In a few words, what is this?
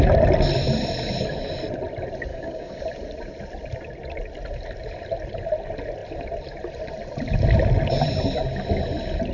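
scuba regulator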